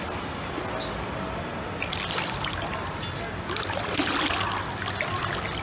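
Bare feet stepping down into a swimming pool's shallow steps, the water splashing and sloshing around the legs, most clearly about two and four seconds in, over a steady low background noise.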